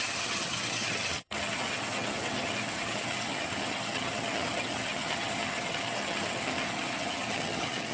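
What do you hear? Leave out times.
Horizontal metal-cutting band saw running steadily, its blade slitting a block of 4140 steel lengthwise, with a constant low motor hum under the cutting noise.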